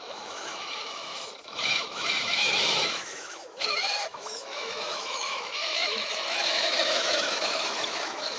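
Electric motors and geared drivetrains of radio-controlled scale crawler trucks whining as they crawl through a muddy puddle, the wheels churning the water. The whine swells in spurts with the throttle and stays louder through the second half.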